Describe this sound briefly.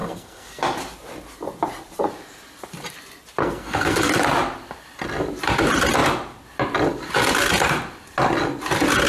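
A hand plane taking shavings off a wooden handle blank: light clicks.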